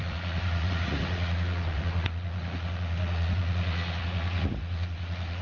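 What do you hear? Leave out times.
Diesel freight locomotives running, a steady low engine drone that grows gradually louder.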